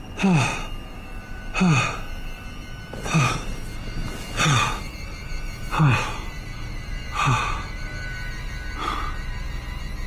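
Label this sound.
man moaning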